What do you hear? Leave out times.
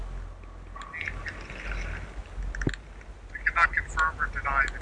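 Indistinct, muffled voices of people talking, with no words clear, over a low steady rumble.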